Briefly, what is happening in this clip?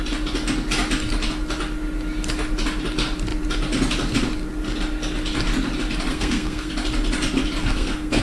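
Computer keyboard keys tapped in scattered, irregular light clicks, fairly quiet, over a faint steady hum.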